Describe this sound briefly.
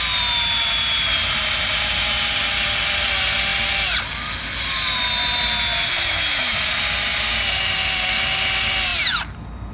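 Electric drill running in three long runs, its motor whine wavering and sagging under load as it bores holes in and drives screws into the stroller's metal frame.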